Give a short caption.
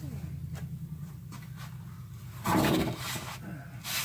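Wooden boards being shifted and set down in an attic.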